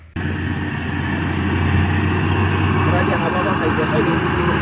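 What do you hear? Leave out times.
Low, steady hum of an idling vehicle engine with quiet, indistinct voices of people nearby.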